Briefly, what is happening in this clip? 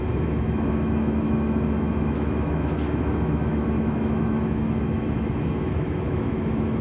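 Jet airliner in flight heard from inside the passenger cabin: a steady engine and airflow drone with a constant low hum.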